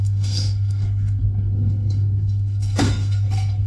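A few soft clicks and taps of containers and utensils being handled on a kitchen counter, with one clearer knock about two and a half seconds in, over a steady low hum.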